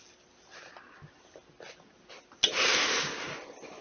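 Clothes iron letting out a hiss of steam as it comes down on folded fabric. The hiss starts suddenly about two and a half seconds in and dies away over about a second; before it there are only faint handling ticks.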